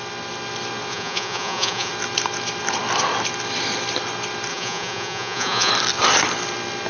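Small clicks, taps and soft scratching of hands working plastic RC crawler axle parts with a thin tool, over a steady electrical hum. A short cluster of louder clicks comes near the end.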